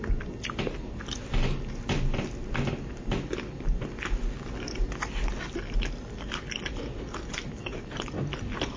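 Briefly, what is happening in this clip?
Close-miked eating of gravy-and-cheese-covered fries.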